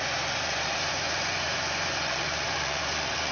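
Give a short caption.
Heavy construction machine's diesel engine running steadily with a deep, even drone and a constant broad rush of noise.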